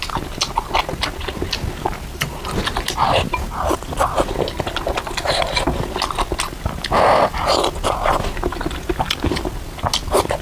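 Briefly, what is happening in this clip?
Close-miked eating sounds: wet chewing and lip smacking.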